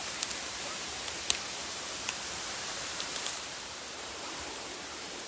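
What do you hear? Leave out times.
Steady rushing of a small waterfall.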